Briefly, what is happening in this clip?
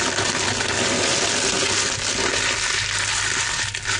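Clear plastic sponge wrappers crinkling and rustling almost without a break as gloved hands open them and pull out the foam sponges, with a few brief pauses.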